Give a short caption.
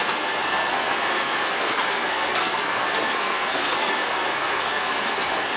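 Inside a city bus driving along a street: a steady hiss of running and road noise with a constant high whine.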